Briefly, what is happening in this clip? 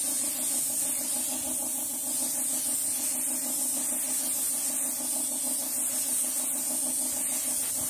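Air spray gun spraying black paint onto a car body panel: a loud, steady hiss of air and paint mist, over a steady, rapidly pulsing mechanical hum.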